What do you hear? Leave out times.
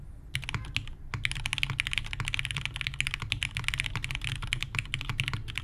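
Fast, continuous typing on a Sessantacinque 65% custom mechanical keyboard with lubed Cherry MX Black linear switches in a polycarbonate plate and CRP R4 keycaps.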